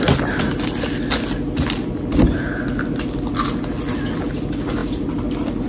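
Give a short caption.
Scattered crinkling and small crunching clicks from handling and eating a packaged snack, over a faint steady hum.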